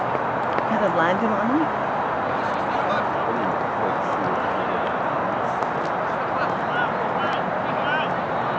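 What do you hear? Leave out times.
Indistinct overlapping voices of players and onlookers calling and talking across a football pitch: a steady murmur of speech with no single clear voice.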